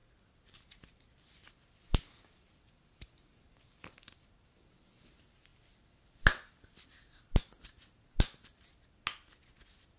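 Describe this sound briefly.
Finger and knuckle joints cracking close to a binaural microphone.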